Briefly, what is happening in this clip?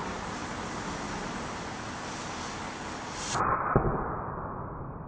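Lit firework fuse hissing.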